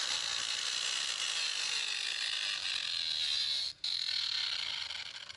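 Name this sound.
angle grinder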